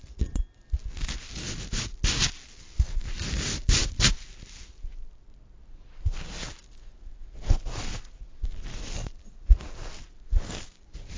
Sound effects > Objects / House appliances
Fabric side of sponge and fork
2025, Dare, Dare2025-08, Dare202508, Fabric, fork, FR-AV2, friction, NT5, Rode, rubbing, sponge, washing-dishes